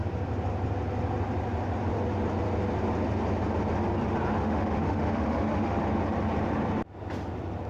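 A diesel locomotive's engine drones steadily as it hauls a passenger train in along the platform, growing louder as it passes close. Near the end the sound cuts off abruptly and resumes a little quieter.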